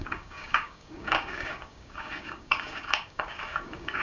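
Fingers handling a small white item close to the microphone: a run of crisp, irregular rustling and scratching sounds about every half second, with a low knock just after the start.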